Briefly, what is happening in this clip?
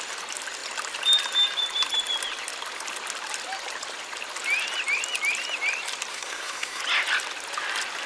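Birds calling with short chirps and whistles over a steady trickle of water.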